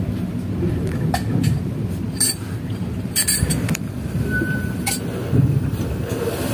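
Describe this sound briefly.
Inside a passenger train carriage.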